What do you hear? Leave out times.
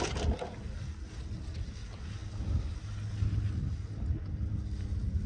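Wind rumbling on the microphone.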